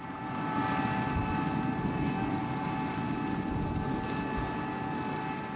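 Riecam RBM 230 self-propelled sugar beet harvester at work, its 9.5-litre air-cooled six-cylinder Deutz engine running steadily with a steady high whine over the engine noise. The sound fades in over the first second.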